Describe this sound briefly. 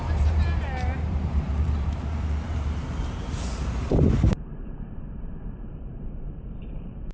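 Low, steady rumble of a vehicle's engine and road noise heard from inside the cab, with faint wavering voices in the background.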